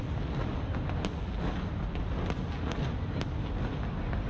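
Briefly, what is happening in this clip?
Aerial fireworks display: a continuous low rumble of shell bursts with sharp cracks scattered irregularly through it.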